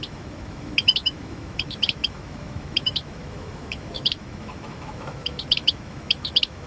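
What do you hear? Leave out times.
A bird chirping repeatedly.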